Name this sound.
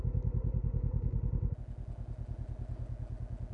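motorcycle engine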